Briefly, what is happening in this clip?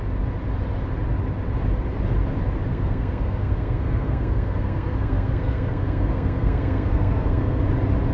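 A steady, low mechanical rumble with a faint hum, growing gradually louder.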